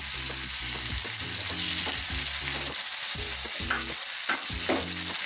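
Chicken pieces frying in a nonstick pan in a cream and lemon-juice sauce, with a steady hiss as a spatula stirs and turns them; a few sharper spatula scrapes come between about three and a half and five seconds in.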